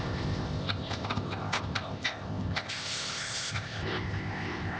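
Motorcycle engine running at idle, then revved about two to three seconds in and held at a higher, faster-running pitch. A few sharp clicks sound in the first half.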